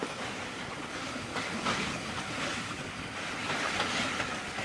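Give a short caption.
Steam-hauled train running, heard from a carriage window: wheels clicking over the rail joints against steady rushing noise.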